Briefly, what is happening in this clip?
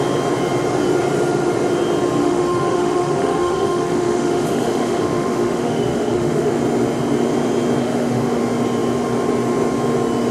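Vacuum chamber's pumping system running.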